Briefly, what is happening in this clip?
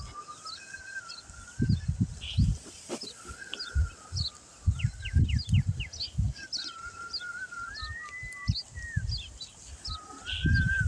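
Small birds calling.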